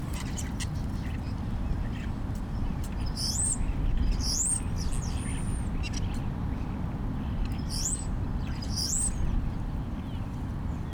Crewe St, Seahouses, UK - Flocking starlings ...
Flocking starlings ... lots of mimicry ... clicks ... squeaks ... creaks ... whistles ... bird calls from herring gull ... lesser black-backed gull ... lavaliers clipped to a sandwich box ... background noise ... some wind blast ...
4 November, 07:10